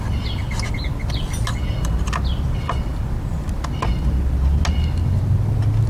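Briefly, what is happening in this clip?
Small metallic clicks and taps, scattered and irregular, as a hex key works the bolts of a motorcycle's lower engine guard, over a steady low hum.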